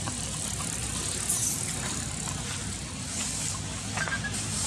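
A steady low mechanical hum, like a motor running, with a couple of brief high squeaks or chirps over it.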